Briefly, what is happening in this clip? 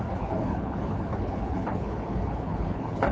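Moving passenger train heard from inside the carriage: a steady rumble of wheels running on the rails, with occasional short clicks and knocks.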